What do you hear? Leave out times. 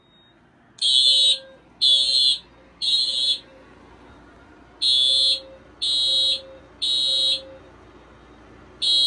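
Simplex 4100ES fire alarm system sounding its evacuation signal in the temporal-three pattern.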